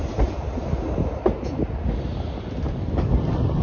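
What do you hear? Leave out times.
InterCity 125 train running along the line, heard from an open coach window: a steady rumble of the Mark 3 coaches' wheels with repeated clicks over the rail joints.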